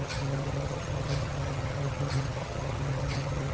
Poznan, Jezyce district, at the office - minutes before opening hours
ambience in the help desk room half an hour before working hours. no one has arrived yet. a sound blend of a few working computers, water cooler thermostat, air conditioning, idling printer, street traffic, wall clock and sparse sounds coming form another room.
18 July, ~08:00